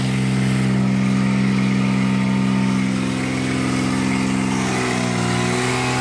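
Kubota pony motor on a bucket truck running steadily at a raised idle to drive the boom hydraulics. Its pitch dips briefly and recovers about five seconds in.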